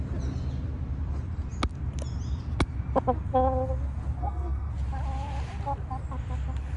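Hens clucking: a quick run of short clucks about two and a half seconds in, then a longer drawn-out call and scattered shorter clucks. Just before, two sharp clicks a second apart are the loudest sounds, over a steady low rumble.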